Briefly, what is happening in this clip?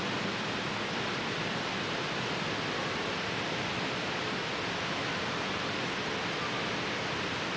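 Steady rushing noise of the air blowers that keep inflatable bouncy castles and slides inflated.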